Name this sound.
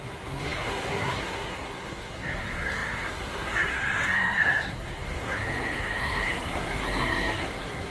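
gull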